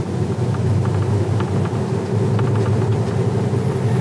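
Steady low road and tyre rumble inside the cabin of a Tesla Model 3 driving at low speed, with a few faint ticks.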